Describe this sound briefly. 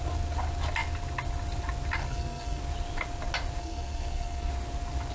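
Light clicks and ticks at irregular intervals from tools and fasteners at a small four-stroke engine's mounting plate, as the mounting bolts are worked loose by hand. A faint steady whine and a low hum run underneath.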